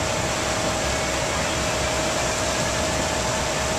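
Tour boat's engine running steadily as the boat gets underway: an even rushing noise with a low rumble and a constant mid-pitched whine.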